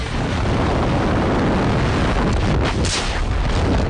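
Freefall wind roaring and buffeting the camera microphone as the tandem pair drops from the plane, a loud, unbroken rumbling rush.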